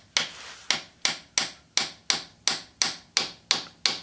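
Hammer tapping on the back of a screwdriver handle, driving a new transmission filter seal into its bore in the transmission case. The taps are sharp and evenly spaced, about three a second.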